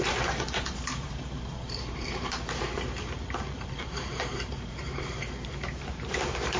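Plastic popcorn bag crinkling as a hand reaches in, then scattered quiet crunches and clicks of popcorn being chewed.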